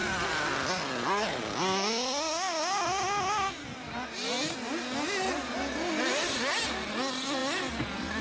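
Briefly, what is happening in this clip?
Several 1/8-scale nitro buggies' small .21 glow engines racing on a dirt track, their high-pitched whine overlapping and repeatedly rising and falling as they rev and back off through the corners.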